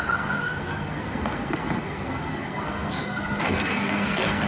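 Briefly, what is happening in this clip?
Southern Class 377 Electrostar electric train pulling away from the platform.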